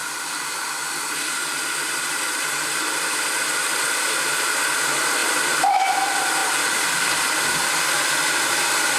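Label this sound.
steam locomotive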